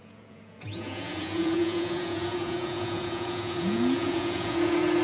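Twin vacuum motors of an Ashbys Enforcer carpet cleaning machine switched on one after the other: the first spins up with a rising whine about a second in, the second joins about four seconds in, and both then run loud and steady. They are drawing dry air through the open recovery tank to dry the motors out.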